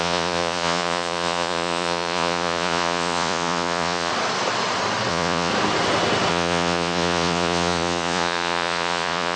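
Steady noise of street traffic, with a vehicle engine's low hum most noticeable in the middle.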